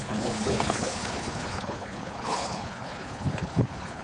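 Steady outdoor background noise with brief low voices, and a few low thumps on the microphone near the end.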